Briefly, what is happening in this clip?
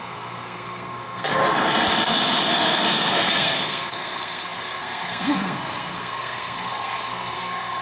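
Metal lathe running with a steady motor hum and a thin, even whine.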